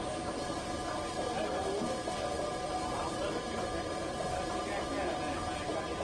Windmill, Steenderen, Netherlands - Singing Millstone
microphone under millstone in windmill milling wheat and rye flour.
Recording made for the project "Over de grens - de overkant" by BMB con. featuring Wineke van Muiswinkel.
7 July 2018